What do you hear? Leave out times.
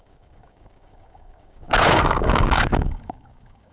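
Sea waves sloshing around a camera held at water level.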